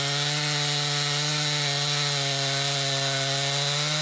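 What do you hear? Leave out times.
Stihl two-stroke chainsaw running at full throttle while cutting through a large log.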